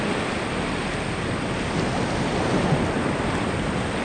Jiayo, Ponso no Tao - sound of the waves
At the beach, sound of the waves
Zoom H2n MS +XY